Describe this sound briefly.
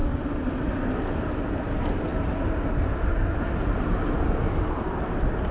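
Wind rushing over the microphone and tyre noise from an e-bike in motion.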